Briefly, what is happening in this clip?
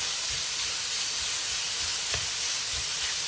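Pork belly sizzling in hot oil in a wok.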